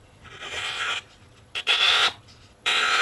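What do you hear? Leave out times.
Rasping scrapes from the metal mechanism of a BSR record-changer deck being worked by hand.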